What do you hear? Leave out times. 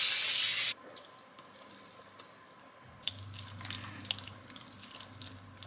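A spoon scraping and stirring macaroni and cheese in a steel pot.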